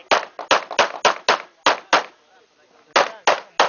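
Rapid string of handgun shots in a practical shooting stage, about three a second: eight shots, a pause of about a second, then three more.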